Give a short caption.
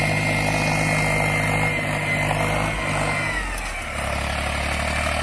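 Tractor engine running steadily under load while pulling a cultivator, with a high whine over the engine note.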